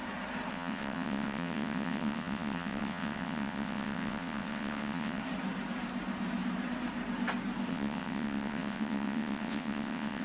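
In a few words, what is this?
diesel locomotive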